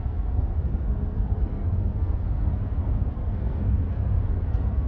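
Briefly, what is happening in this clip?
Outdoor ambience.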